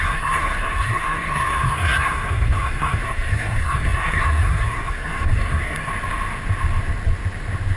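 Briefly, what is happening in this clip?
Mountain bike riding along a dirt singletrack: wind buffeting the helmet camera's microphone over the tyres rolling on the trail, with a steady whir throughout.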